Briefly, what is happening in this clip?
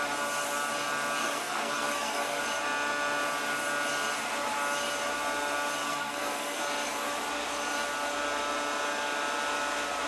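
Bench belt sander running with a steady motor whine while a curved wooden canoe yoke is pressed against its narrow vertical belt, the wood rubbing on the abrasive as its edges are shaped.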